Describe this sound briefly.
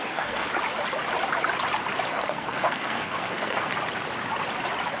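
Small creek flowing steadily over a gravel bed, an even rush and trickle of water.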